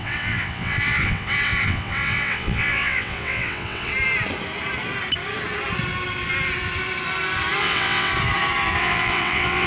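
A crow cawing about eight times in quick succession, then a single sharp click. A quadcopter drone's propeller hum grows louder toward the end as the drone descends to land.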